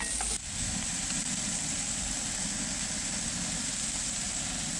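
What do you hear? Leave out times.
Mixed vegetables sizzling as they sauté in a cast-iron pot, with a wooden spoon stirring and scraping through them in small clicks. The sizzle shifts abruptly a few times.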